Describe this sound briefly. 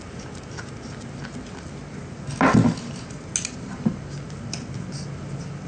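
Light metallic clicks and ticks from handling a 1/4-inch TRS plug and small hand tools during assembly.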